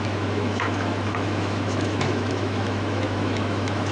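Steady low hum of room background, with a few faint light clicks about a second in from hands wrapping latex thread around a frozen fish bait.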